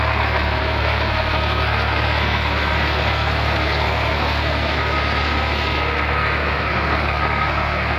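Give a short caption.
Ghazi tractor's diesel engine running at a steady speed, driving a tubewell pump through its shaft, with water gushing steadily from the pump's outlet pipe and splashing into a concrete tank.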